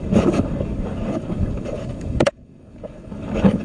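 Wind buffeting the microphone with a rough, uneven rumble, over water and boat noise, with rustling bumps of handling as the rod is cast. About two and a half seconds in there is a sharp knock, after which the sound cuts out briefly and then returns.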